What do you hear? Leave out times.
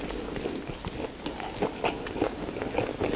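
Close-miked chewing of a mouthful of pork-belly gimbap (rice and seaweed roll with lettuce and pickled radish): wet mouth sounds with many irregular small crunches.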